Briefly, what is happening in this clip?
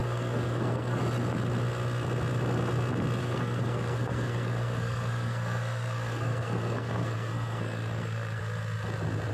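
A car's engine and tyre noise heard from inside the moving car.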